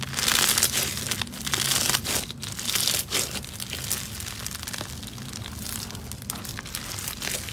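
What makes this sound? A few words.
slime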